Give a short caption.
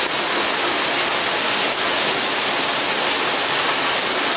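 Heavy thunderstorm rain pouring steadily, a dense even hiss.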